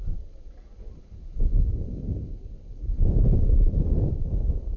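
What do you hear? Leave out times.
Wind rushing over the microphone of a body-worn action camera as the rope jumper swings on the rope, swelling and fading in three waves.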